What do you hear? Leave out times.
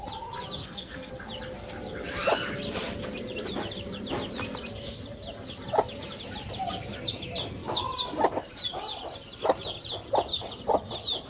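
Domestic chickens: a brood of chicks peeping in a fast, unbroken run of short high chirps, with a hen clucking among them.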